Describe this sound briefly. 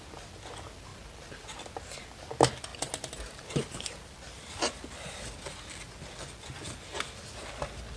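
Plastic quartz wall clock being handled while its hands are set back.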